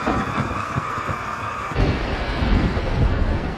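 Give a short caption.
Surf washing over a shallow sandy beach, with wind buffeting the microphone.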